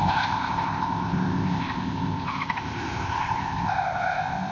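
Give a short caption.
Pickup truck doing donuts.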